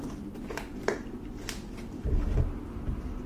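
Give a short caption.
A thick, clay-like slime made with deodorant being squeezed and kneaded by hand, giving short sticky clicks and pops.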